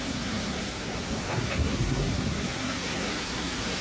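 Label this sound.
wind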